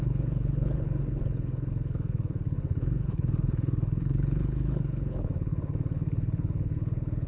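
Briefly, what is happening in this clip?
Motorcycle engine running steadily at low revs while the bike rides over a rough, stony dirt track, with clatter from the bike.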